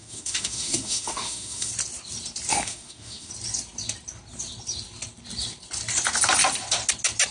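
Dogs giving a few short, grunting vocal sounds, followed near the end by a quickening run of sharp clicks.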